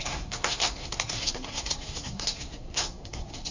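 Foil trading-card pack wrapper crinkling as it is pulled open, with cards slid out and handled: a scatter of short rustles and light clicks.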